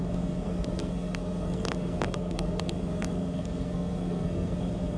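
Cabri G2 helicopter's piston engine and rotors running steadily in cruise, heard inside the cockpit as an even drone with a low hum. A few short clicks come about two and three seconds in.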